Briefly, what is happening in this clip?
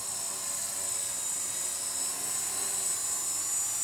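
Witespy quadcopter's electric motors and propellers whining steadily, their pitch wavering as it holds against the wind.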